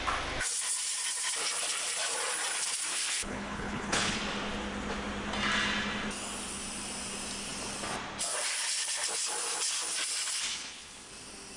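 Pressurised spray nozzle hissing in several long bursts of two to three seconds each, getting quieter near the end.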